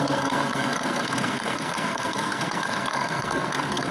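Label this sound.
crowd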